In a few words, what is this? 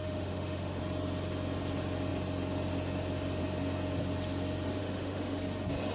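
machine hum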